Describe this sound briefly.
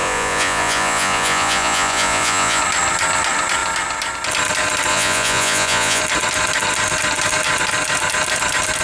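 Small electric motor and gear train inside a motorised Thunderbird 2 model whining steadily with a regular clicking as it extends the landing legs and lifts the fuselage.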